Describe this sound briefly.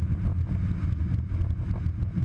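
Johnson Fast Strike V6 two-stroke outboard running at speed, pushing a bass boat across open water, the engine note steady.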